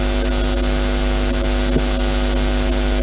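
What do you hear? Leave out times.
Steady hum with several constant tones over a soft hiss: the background noise of a silent lecture hall, in which the hum of the building's mechanical installations can be heard.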